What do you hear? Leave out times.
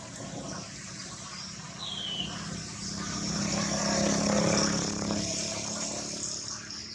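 A motor vehicle passing.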